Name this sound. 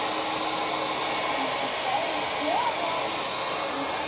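hair dryer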